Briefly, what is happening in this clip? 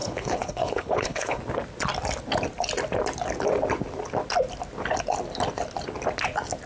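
Gummy hamburger jelly candy being chewed into a nearby microphone: a dense, continuous run of small sticky mouth clicks.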